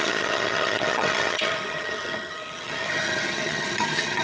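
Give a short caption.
Multipro EG 200A-SC inverter welding machine humming steadily with its cooling fan running.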